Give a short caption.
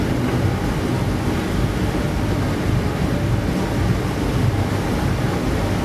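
Strong wind blowing on the microphone: a loud, steady rushing noise with a heavy low rumble.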